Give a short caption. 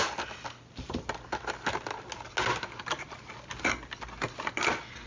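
A box of mechanical pencils being opened by hand: irregular clicks and snaps of the packaging with light rustling.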